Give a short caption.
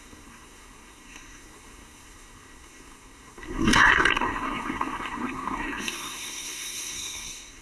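Scuba diver breathing through a regulator underwater.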